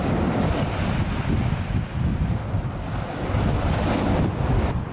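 Sea waves breaking and washing up a shingle beach, with wind buffeting the microphone. The surf swells twice, then drops off sharply about five seconds in.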